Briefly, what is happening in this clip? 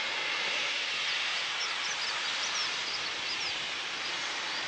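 Steam locomotive letting off steam.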